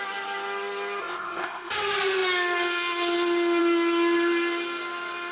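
Hill-climb race car engine running hard at high revs with a steady, high-pitched note. After an abrupt break about one and a half seconds in, the revs fall and then hold steady again.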